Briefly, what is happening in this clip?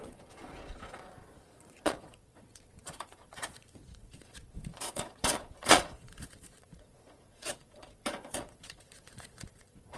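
Packing tape being peeled off the plastic panels and paper tray of a new HP laser printer: short tearing strips, crinkling of the removed tape and sharp plastic clicks, at irregular intervals.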